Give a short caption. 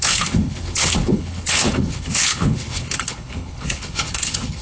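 Ratchet wrench clicking in many repeated back-and-forth strokes, uneven in pace, as a 14 mm suspension bolt is loosened. A low steady hum runs underneath.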